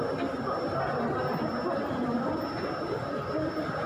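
Indistinct background chatter of many people in an airport terminal hall, a steady babble with no single voice standing out, over a faint steady high-pitched tone.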